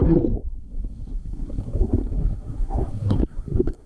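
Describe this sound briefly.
Scuba diver breathing through a regulator underwater: a thin hiss on each inhale.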